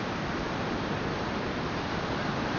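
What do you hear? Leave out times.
Steady beach ambience: sea surf and wind rushing on without a break.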